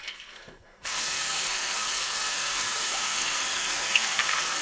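Bathroom sink faucet turned on about a second in, after a few faint handling sounds, then water running steadily from the tap into the basin.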